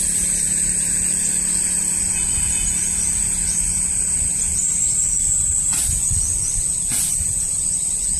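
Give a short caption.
Steady high-pitched drone of insects in tropical undergrowth.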